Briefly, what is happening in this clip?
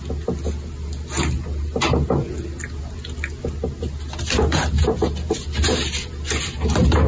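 Toy poodle puppy biting and chewing at a fabric scarf through a wire playpen, trying to tear it.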